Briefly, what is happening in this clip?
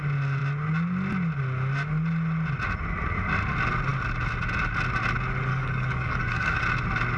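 A small open-wheel dirt-track race car's engine heard close from a camera mounted on the car.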